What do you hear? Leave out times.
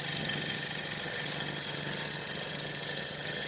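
Small metal Stirlingkit model Stirling engine running on the heat of a lighter flame, with a fast, even mechanical clatter of its piston and flywheel and a steady high whine.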